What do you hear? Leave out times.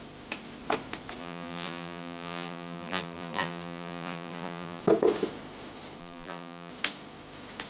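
Cassava roots being peeled by hand and with a large knife: irregular sharp snaps, cracks and scrapes as the thick skin is split and pulled away, with peel dropping onto a woven plastic sack.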